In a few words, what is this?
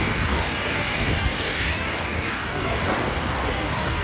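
turboprop aircraft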